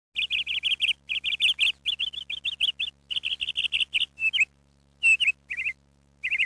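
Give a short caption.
A small bird chirping in quick runs of high chirps and short trilled phrases, with brief pauses between them, over a faint steady hum.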